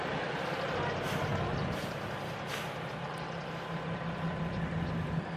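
Road traffic with a steady low engine hum, and a few short hisses in the first three seconds.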